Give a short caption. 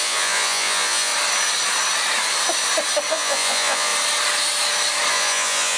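Vacuum cleaner running steadily with a constant whine, used to hoover a cat's fur.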